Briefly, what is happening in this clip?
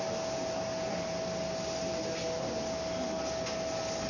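Inside an MTR M-Train passenger car: a steady ventilation hum with a constant whine.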